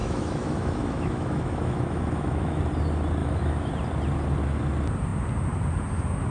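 Outdoor ambience: a steady low rumble of distant traffic with a few faint bird chirps, and a thin high whine joining about five seconds in.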